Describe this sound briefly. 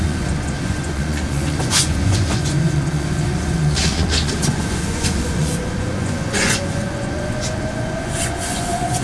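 Cabin of a KAMAZ-6282 electric bus under way: a steady road rumble with scattered small rattles and clicks.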